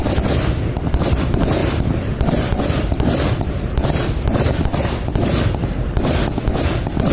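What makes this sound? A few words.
firework battery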